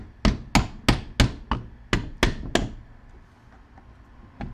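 A soft-faced mallet with yellow and red plastic heads strikes the metal housing of an old Milwaukee pneumatic palm sander about nine times in quick succession, roughly three blows a second, then stops. The blows are tapping a press-fit part in the sander loose.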